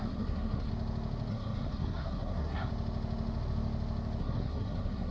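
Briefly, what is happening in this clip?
Compact tractor engine idling steadily. A few sharp metal clanks sound over it as the steel sawmill track sections are shifted on their railroad-tie base.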